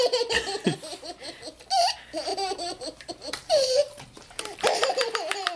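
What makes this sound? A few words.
baby laughter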